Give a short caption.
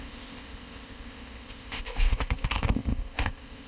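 Scrambler motorcycle engine idling steadily with an even low pulse.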